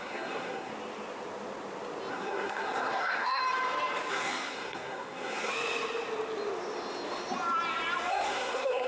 Staré Mesto, Slovenská republika - let the children play!
children's playground in the inner yard